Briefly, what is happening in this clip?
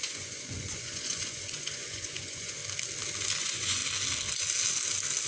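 Egg-omelette batter frying in oil in the cups of a paniyaram pan: a steady sizzle, with occasional knocks and scrapes as a wooden stick turns the egg balls over.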